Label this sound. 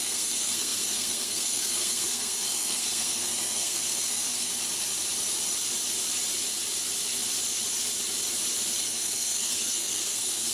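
lathe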